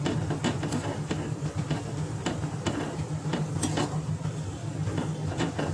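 A metal spoon stirring soup in an aluminium kadai, with irregular clinks and scrapes of the spoon against the pan as the broth heats on a gas flame turned to high. A steady low hum runs underneath.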